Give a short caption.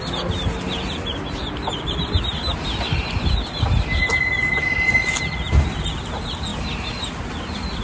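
A brood of young chicks peeping constantly, many short high calls in quick succession.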